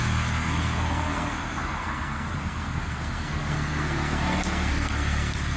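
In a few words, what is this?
engine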